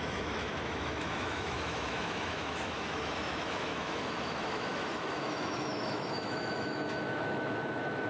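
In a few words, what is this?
train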